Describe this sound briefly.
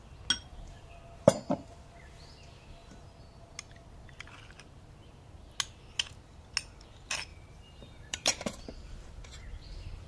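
A metal spoon clinking and scraping against a glass jar and a ceramic bowl while thick mayonnaise is scooped out and stirred. The sound is a series of faint, scattered light taps.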